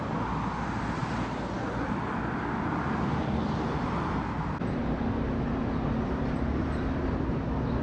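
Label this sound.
traffic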